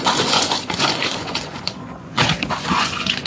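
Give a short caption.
A clear plastic bag crinkling and dry straw rustling as handfuls of straw are pressed into the bag, layer by layer, to build a mushroom bed.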